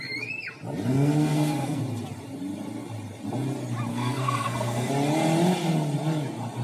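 Historic rally car's engine revving hard, its pitch climbing and dropping several times through gear changes as it drives around a cobbled square. A short high-pitched squeal comes just before the engine note starts.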